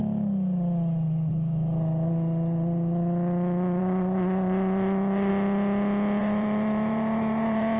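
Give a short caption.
Nissan 350Z's 3.5-litre VQ35 V6 at full throttle.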